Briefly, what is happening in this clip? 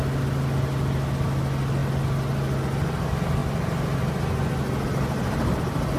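Helicopter engine and rotor heard from inside the cabin.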